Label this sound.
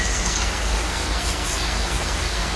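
beach ambience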